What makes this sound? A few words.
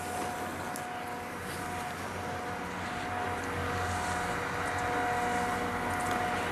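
machine hum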